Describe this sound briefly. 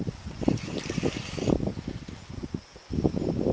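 Rustling and knocking of a spinning rod and reel being handled, with sleeve and clothing brushing close to the microphone and a few brief scratchy hisses.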